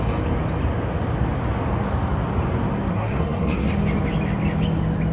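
Tropical forest ambience: insects and short high chirps scattered through, growing busier a little after halfway, over a steady low rumble, with a low steady hum joining about two seconds in.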